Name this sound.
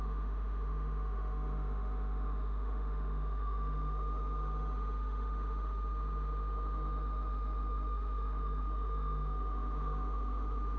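mains hum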